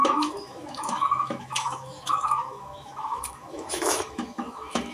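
Fingers squishing and mixing rice and dal on a metal plate, then wet chewing and mouth smacks as a handful is eaten, with a sharp wet smack about four seconds in.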